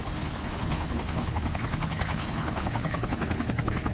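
Helicopter rotors passing, a steady, fast, even beat of blades over a low drone.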